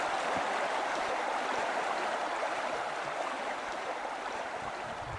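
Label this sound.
creek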